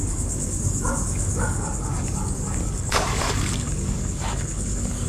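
Insects buzzing steadily, a high, finely pulsing drone, over low background rumble, with one brief knock about three seconds in.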